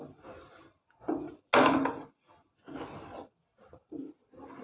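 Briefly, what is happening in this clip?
A spoon scraping the bottom of a pan while maida and sugar are stirred and roasted in ghee.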